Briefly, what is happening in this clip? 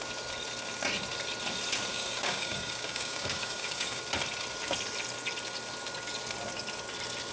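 Hot seared steaks sizzling as they are lifted out of an air fryer oven with metal tongs, with a dozen or so sharp clicks and clinks of the tongs against the oven rack and the plate.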